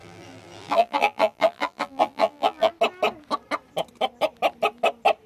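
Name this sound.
chicken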